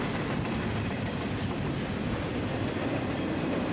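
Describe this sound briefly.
Double-stack intermodal container well cars rolling past, their steel wheels on the rails making a steady, loud noise.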